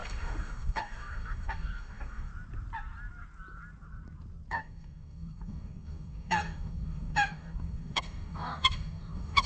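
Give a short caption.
Geese honking.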